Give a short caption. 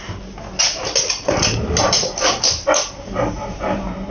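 Two nine-week-old puppies playing rough, giving short whimpers and yips among quick scuffles on a hard laminate floor.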